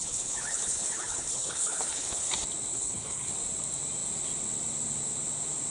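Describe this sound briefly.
Cicadas droning in a steady high-pitched chorus.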